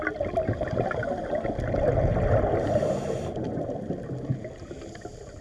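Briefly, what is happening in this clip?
Scuba diver breathing through a regulator, heard through an underwater camera housing.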